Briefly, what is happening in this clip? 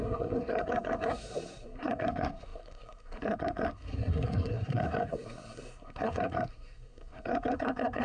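Scuba diver breathing through a regulator underwater.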